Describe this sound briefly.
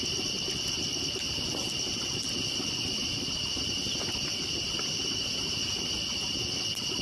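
Steady chorus of insects chirring at two high pitches without a break.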